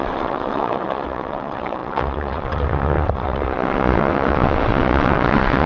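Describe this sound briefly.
Whitewater rapids rushing and splashing around an inflatable kayak, with wind and spray buffeting the camera microphone.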